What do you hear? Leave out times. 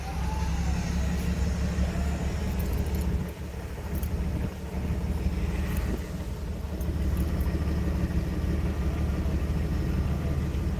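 Gasoline engine of a TUG MA50 baggage tractor running steadily at idle.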